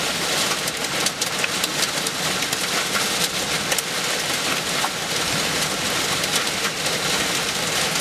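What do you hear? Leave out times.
Heavy wind-driven rain pelting a vehicle, heard from inside the cabin: a dense, steady rush with many sharp ticks of drops striking the windshield and body.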